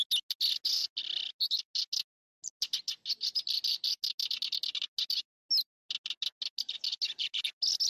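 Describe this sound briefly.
Small songbird singing.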